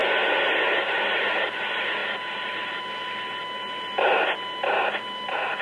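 Streamed police radio scanner feed playing through a speaker: the hiss of an open radio channel with no voice. Steady tones come in about two and a half seconds in, and the hiss breaks into a few short bursts near the end.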